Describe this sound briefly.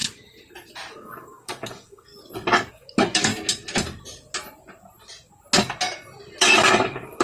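Sheet-metal lid being worked onto a metal enclosure box.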